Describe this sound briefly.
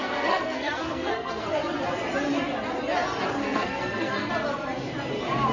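Crowd chatter: many women's voices talking over one another at once, with no single voice standing out.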